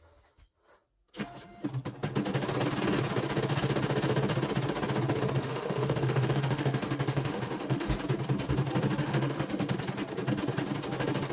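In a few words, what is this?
embroidery machine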